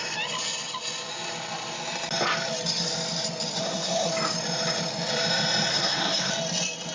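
Bandsaw blade cutting through a thick wooden board along a curved line, a steady rasping cut. A single sharp click sounds about two and a half seconds in.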